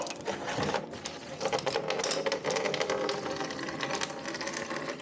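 Green coolant draining from the opened drain bolt on a Yamaha NMAX 155's engine block, the stream splashing into a catch container with many irregular clicks and splatters.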